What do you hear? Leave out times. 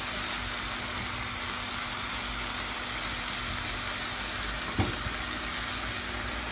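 Diced chicken and chopped onion sizzling as they fry in a nonstick pan, stirred with a silicone spatula.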